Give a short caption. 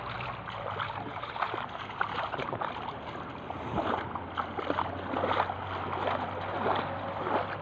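Shallow seawater sloshing and splashing in quick, irregular little splashes as someone wades through it, over a steady low hum.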